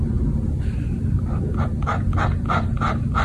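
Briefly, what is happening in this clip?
Ink brush stroking and dabbing on paper.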